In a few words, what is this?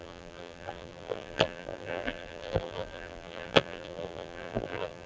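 ice axe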